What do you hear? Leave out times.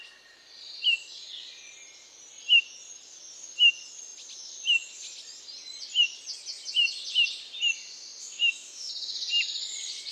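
Eurasian bullfinch calling.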